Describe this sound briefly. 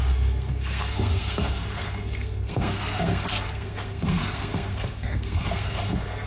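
A rubber-gloved hand kneading dry, crumbly glutinous rice flour dough in a stainless steel bowl: irregular soft rubbing and squishing, with several short knocks, over a low steady hum.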